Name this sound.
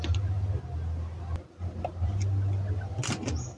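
blender housing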